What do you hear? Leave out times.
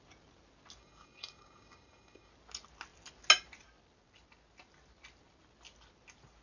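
A person eating close to the microphone, chewing bacon and a biscuit with wet mouth clicks and smacks scattered through.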